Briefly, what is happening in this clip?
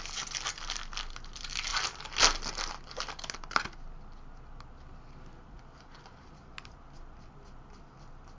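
Foil trading-card pack wrappers being torn open and crinkled, a series of sharp rips and crinkling bursts, along with a cardboard hobby box being handled.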